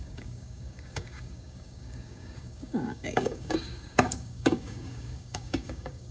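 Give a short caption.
Cooked zucchini and squash being spooned into a plastic meal-prep container.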